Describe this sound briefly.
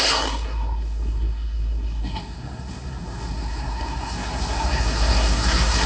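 Diesel-electric locomotive (CNR CKD8H) sounding its horn in two blasts.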